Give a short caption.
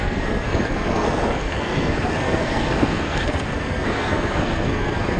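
Wind buffeting the microphone while riding an electric bike at speed.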